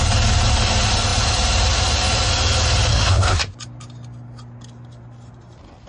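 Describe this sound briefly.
Power drill boring through a thin metal bracket plate.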